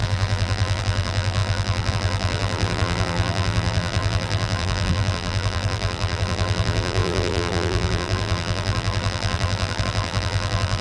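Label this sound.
motorcycle engine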